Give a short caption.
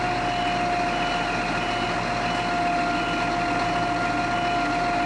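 Scania hook-lift truck's engine running at raised revs with a steady whine while its hook-lift arm hydraulically lowers a demountable pod onto the bed.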